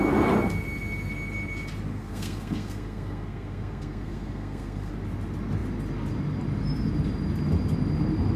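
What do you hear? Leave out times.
London Underground Northern line train pulling out of the station and gathering speed into the tunnel.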